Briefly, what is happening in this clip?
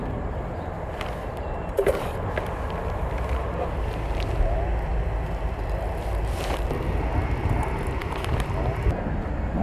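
Outdoor ambience with a few sharp clicks and knocks.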